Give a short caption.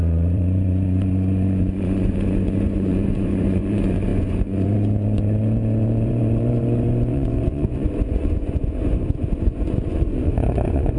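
2016 Porsche Boxster Spyder's 3.8-litre flat-six engine running while driving.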